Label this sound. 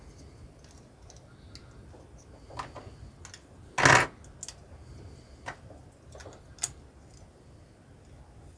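LEGO bricks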